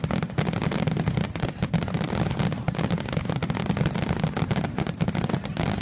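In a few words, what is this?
fireworks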